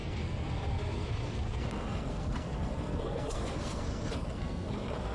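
Steady low rumble of the boat's small Yamaha 9.9 kicker outboard running at trolling idle. A sharp knock comes just after the start, and a few faint clicks sound a little past halfway.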